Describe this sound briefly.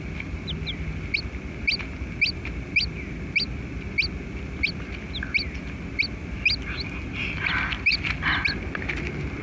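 Newly hatching chick peeping from the pipped egg.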